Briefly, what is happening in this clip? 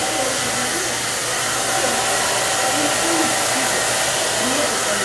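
Handheld hair dryer running steadily, blowing air through wet hair.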